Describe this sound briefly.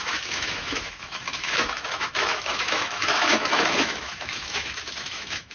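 Crinkly plastic package wrapping being torn open and crumpled by hand, in irregular rustling bursts with a couple of short pauses.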